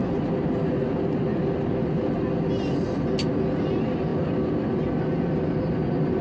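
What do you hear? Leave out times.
Jet airliner heard from inside the cabin.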